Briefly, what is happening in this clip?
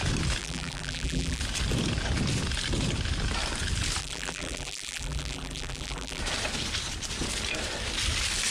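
Specialized Pitch mountain bike descending a leaf-covered dirt trail: tyres rolling and crunching through dry leaves, with the bike rattling and knocking over bumps. Wind rumbles on the microphone throughout.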